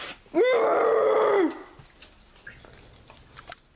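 A single drawn-out vocal cry or groan, about a second long, rising quickly, holding one pitch and then dropping off, just after a brief hiss; a few faint clicks follow.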